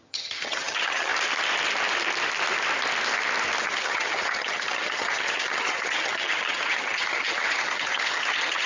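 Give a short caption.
Audience applauding.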